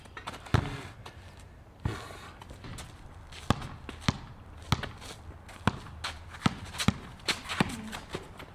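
Basketball dribbled on a concrete court: a run of sharp bounces at an uneven pace, about one every half second.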